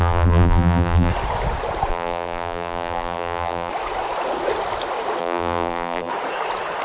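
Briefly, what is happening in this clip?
Creek water running steadily.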